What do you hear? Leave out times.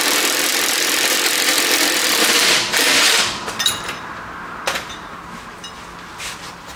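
Cordless impact driver running in several long bursts with short pauses as it backs out a rear suspension trailing-arm bolt.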